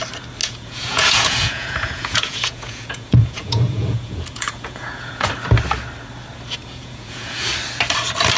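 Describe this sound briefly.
Wooden craft sticks and a paper cutout handled on a tabletop.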